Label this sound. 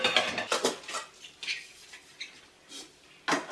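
dishwashing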